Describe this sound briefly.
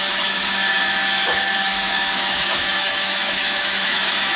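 iRobot Roomba robot vacuum running steadily over a hardwood floor: an even motor hum with several steady whining tones and a hiss of suction, broken by a few light ticks.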